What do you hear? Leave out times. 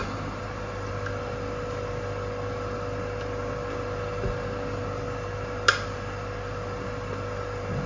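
Sparse, faint clicks from a pick and tension tool working the pins of a brass six-pin euro cylinder lock: the small clicks of pins setting as the core begins to turn.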